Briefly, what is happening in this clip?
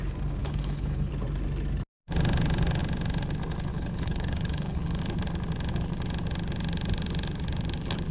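Engine running steadily with a low rumble.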